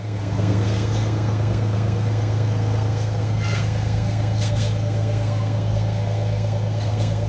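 Semi truck's diesel engine running at a steady speed close by: a loud, even low drone that holds one pitch throughout.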